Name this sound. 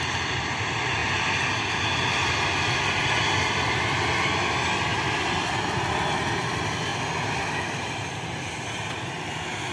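jet airliner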